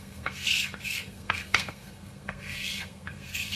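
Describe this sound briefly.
Chalk writing on a chalkboard: a faint run of short scratching strokes, about eight of them, with a few sharp taps of the chalk against the board between them.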